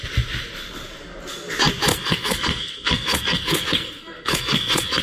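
Airsoft gun firing in three quick strings of sharp shots, about six a second, with short pauses between the strings.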